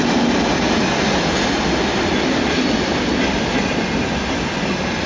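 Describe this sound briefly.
Passenger train rolling slowly through station trackwork, heard from aboard.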